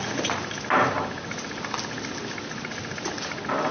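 Soft rustling and small clicks as hands handle a potted poinsettia, tucking a decorative pick in among its leaves in the planter.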